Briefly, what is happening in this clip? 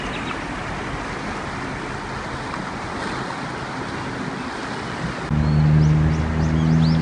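Outdoor ambience.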